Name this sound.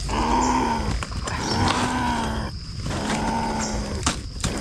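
civet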